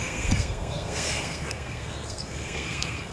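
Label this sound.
insects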